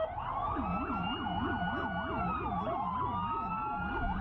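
Police car sirens sounding together: a fast yelp warbling up and down about four times a second, over a slower wail that rises, holds and falls, then starts rising again near the end.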